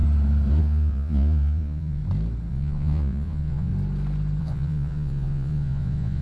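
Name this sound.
car engine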